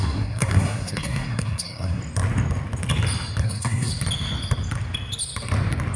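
Basketballs dribbled on a hardwood court: a rapid, irregular run of bounces from several balls in a large, empty arena. Short high-pitched sneaker squeaks now and then.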